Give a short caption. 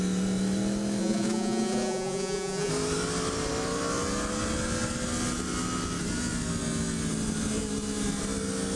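Triumph Daytona 675's three-cylinder engine running hard, its pitch climbing through the gears and falling off into corners again and again, over steady wind rush.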